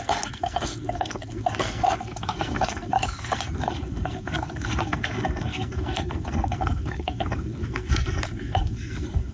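Plastic spoon stirring a thick hair-grease mixture in a plastic jar: faint, irregular clicks, scrapes and small squeaks, with one sharper click about eight and a half seconds in.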